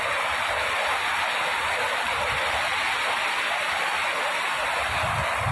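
Shallow river flowing over a stony bed: a steady rushing and babbling of water. A low rumble begins just before the end.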